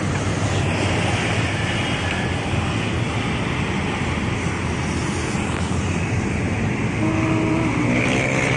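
Street traffic passing by, a steady mix of vehicle engines and tyre noise; near the end one vehicle's engine comes closer and grows louder.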